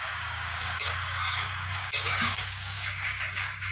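Chicken curry sizzling in a metal pot with a little water just added, while a metal spoon stirs it and knocks sharply against the pot a few times.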